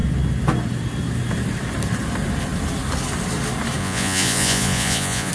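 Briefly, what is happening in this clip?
Car engine and road noise heard from inside the cabin as the car drives slowly, with a steady low hum.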